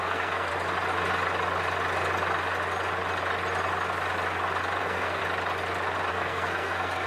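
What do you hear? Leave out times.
Truck-mounted borewell drilling rig running steadily as it drills: a loud low engine hum under a broad rushing noise of air and water being blown out of the borehole.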